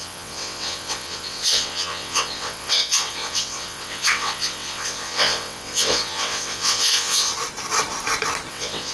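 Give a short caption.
A small knife clinking and scraping against a glass dish as watermelon is cut into pieces.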